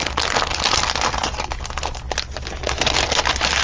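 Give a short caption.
Clear plastic cello bag crinkling and crackling in irregular bursts as hands open it and slide the contents out.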